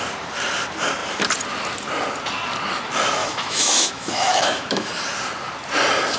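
A man's heavy breathing and sharp nose exhalations close to a clip-on microphone, the loudest breaths coming about four seconds in and again about six seconds in.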